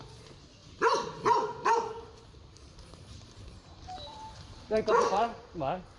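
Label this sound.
dog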